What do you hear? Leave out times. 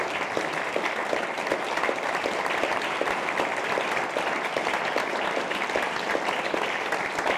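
Theatre audience applauding at a curtain call.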